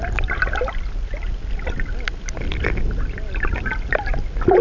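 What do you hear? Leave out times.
Water sloshing and splashing close to the microphone, with many small scattered clicks and knocks over a low steady rumble.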